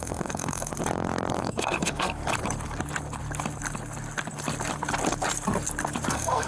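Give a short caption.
Rapid running footsteps on pavement and the rattle of a police officer's gear picked up by a body-worn camera during a foot chase.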